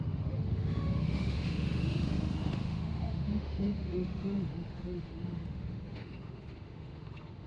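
Road traffic: a vehicle engine running close by, its low rumble fading away over the last few seconds, with people talking in the background.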